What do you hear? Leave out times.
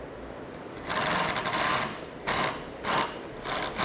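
Cordless impact driver running self-tapping screws in to secure a mounting bracket.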